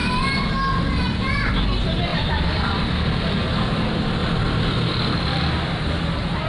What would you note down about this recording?
In the street, In front of the traditional architecture, Traffic Sound